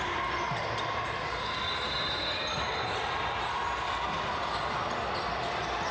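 A basketball being dribbled on a hard court, against the steady background chatter of players and spectators in a gym.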